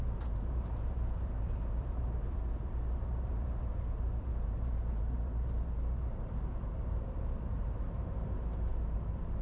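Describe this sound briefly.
MAN TGX 18.440 truck driving at a steady pace: a constant low engine drone with tyre and road noise and a faint steady whine above it.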